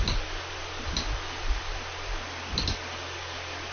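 Computer mouse clicks over a steady background hiss: one click about a third of a second in, another just after a second, and a quick double click near three seconds.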